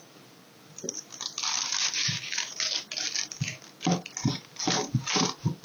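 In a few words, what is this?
paper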